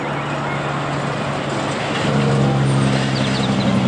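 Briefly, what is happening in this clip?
Road traffic noise with a car-carrier truck's engine running.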